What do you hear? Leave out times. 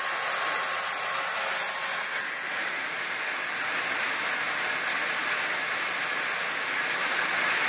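Router motor on a home-built CNC machine running steadily, an even, high whine-and-hiss, during a slow finishing cut on a foam mold.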